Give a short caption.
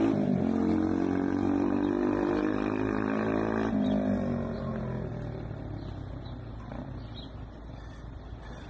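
Motomel X3M enduro motorcycle's engine revving hard as it rides past close by, pitch climbing.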